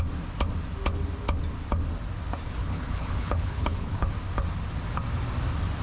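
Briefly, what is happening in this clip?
Cleaver chopping cooked pork offal and roast pork on a thick round wooden chopping block.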